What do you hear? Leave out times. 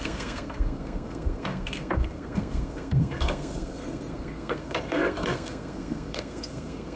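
Kitchen utensils clattering.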